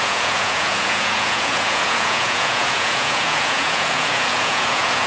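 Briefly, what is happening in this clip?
Steady rushing of water, an even hiss without breaks or changes.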